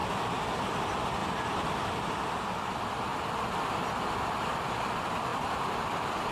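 Steady outdoor rushing noise, even in level throughout, with no distinct calls or knocks.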